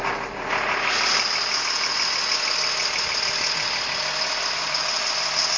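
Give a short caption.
Diesel engine of an M1088 military tractor truck idling steadily, with a steady hiss over it.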